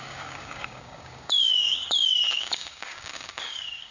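Whistling fireworks going off one after another: shrill whistles that fall in pitch, each about half a second long, the first about one and a half seconds in, with sharp cracks among them.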